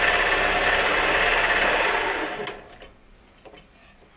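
Small bench lathe running while the tool turns the teeth off a brass clock wheel. It winds down and stops about two and a half seconds in, with a sharp click. Light handling ticks follow.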